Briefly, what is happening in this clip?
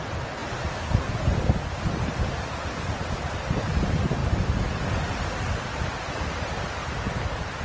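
Ocean surf breaking and washing up a sandy beach, a steady rushing wash.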